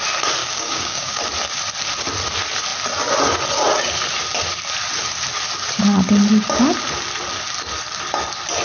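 Chopped potatoes and onions sizzling in hot mustard oil in a metal kadhai, while a metal ladle scrapes and knocks against the pan as they are stirred.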